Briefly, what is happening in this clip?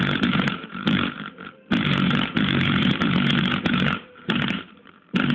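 Subwoofer playing loud, distorted bass with a rough, buzzy sound.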